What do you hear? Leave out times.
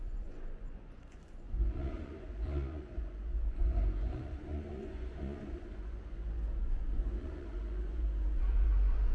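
City street traffic: car engines running close by in a narrow street, with a heavy low rumble that swells and fades.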